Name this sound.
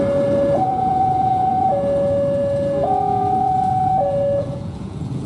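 crossing signal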